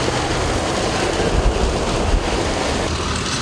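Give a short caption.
Steady rush of storm wind and rain on the microphone, mixed with the road and running noise of a moving vehicle.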